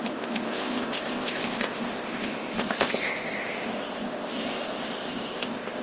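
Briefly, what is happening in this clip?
Paper pages of a hardcover book being turned and smoothed flat by hand: soft rustling and brushing with small crackles of paper.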